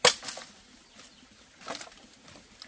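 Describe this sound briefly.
Chickens clucking.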